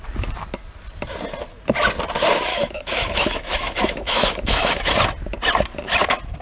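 Radio-controlled scale rock crawler climbing boulders: its electric drivetrain whirs in short repeated spurts, about two a second, as the tyres scrabble on the rock. The spurts start about one and a half seconds in and stop near the end.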